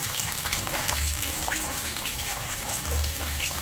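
Water trickling steadily into a garden fish pond, with many small drips and splashes.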